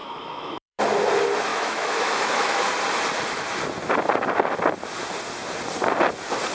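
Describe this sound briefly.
Water rushing through an enclosed water-slide tube as a rider slides down, with a few sharp knocks.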